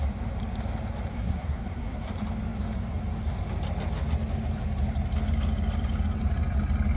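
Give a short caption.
V8 engine of a 1946 International Harvester rat rod pickup idling with a steady low rumble.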